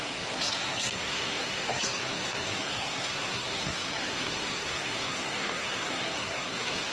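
Steady hiss of rain falling on the forest, with a few short high squeaks in the first two seconds.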